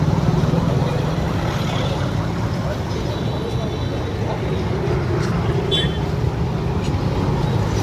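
Steady street noise of motor traffic, scooters and motorbikes, mixed with indistinct voices of people nearby.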